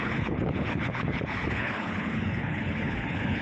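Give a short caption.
Steady road and wind noise of a car driving at speed, heard from inside the car.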